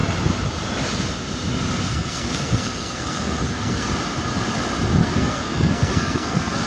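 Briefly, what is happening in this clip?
Combined-transport freight train of container wagons rolling past.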